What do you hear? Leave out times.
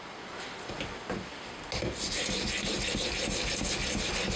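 A 2000-grit sharpening stone on an Edge Pro guide arm rubbed across the edge of a CTS-20CP steel knife blade.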